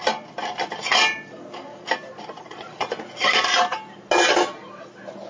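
Stainless steel plates knocking and scraping against a steel pan and each other as a plate is set into the pan and a second plate is laid over it as a lid. There is a loud clank about a second in, a scraping clatter around three and a half seconds, and another loud clank just after it.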